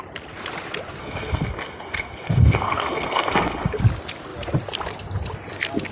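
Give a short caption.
Water slapping and lapping against the hull of a small wooden fishing boat drifting at sea, with low thuds and a few sharp clicks and knocks from the boat and rods.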